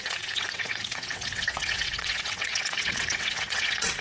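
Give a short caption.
Capsicum pieces sizzling in hot oil in an aluminium kadai, with a slotted steel spatula scraping and clicking against the pan as they are stirred. The sizzle grows steadily louder as the pan heats.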